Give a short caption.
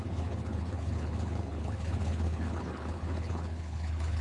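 Modified 1964 AMC Rambler drag car's engine idling with a steady low note while it waits at the starting line before a quarter-mile run.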